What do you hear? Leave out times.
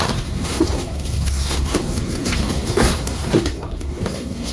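Bubble-wrap packaging around a book crinkling and rustling as it is handled and unwrapped, in irregular crackles.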